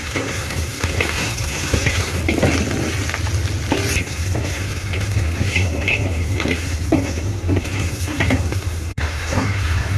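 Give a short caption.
Pork trotter pieces sizzling in hot oil in a wok, with scrapes and knocks of a wooden spatula stirring them.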